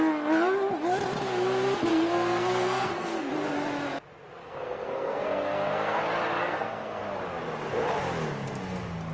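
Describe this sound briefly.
Porsche 911 rally cars' flat-six engines, a modern 997 GT3 and classic 911s one after another, revving hard up through the gears and dropping on lift-off and downshifts. The pitch climbs and falls again and again.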